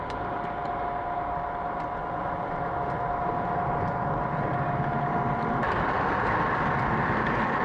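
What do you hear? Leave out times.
O-gauge model diesel locomotive and its cars running steadily along the track: a steady mechanical hum with a couple of faint clicks.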